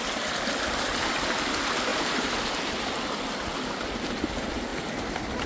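Water flowing steadily, a continuous rushing of a stream.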